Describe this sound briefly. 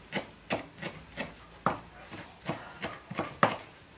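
Large kitchen knife chopping fresh green herbs on a wooden cutting board.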